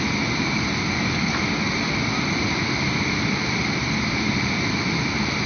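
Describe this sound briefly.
Steady machine noise: a continuous low rumble with a constant high whine, unchanging throughout.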